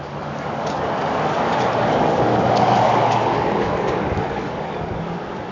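A vehicle passing by, growing louder to a peak about two and a half seconds in and then fading away.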